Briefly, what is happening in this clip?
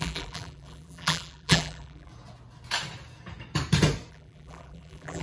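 Metal carpet power-stretcher parts clunking and clicking as they are handled and set against the wall.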